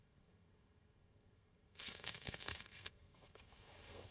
Picking loose change in pocket
Recorded with the Uni mics on a Tascam DR-100mkiii.
Taking some cash and/or loose change from denim pants pockets. Coins and notes.
cash, coins, money, picking